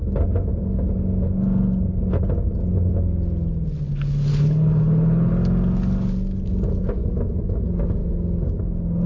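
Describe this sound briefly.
Supercharged 6.2-litre HEMI V8 of a Jeep Grand Cherokee Trackhawk running through a GtHaus Meisterschaft exhaust, heard from inside the cabin while driving, its note swelling several times as it accelerates and easing off between. Scattered sharp exhaust pops cut through the drone.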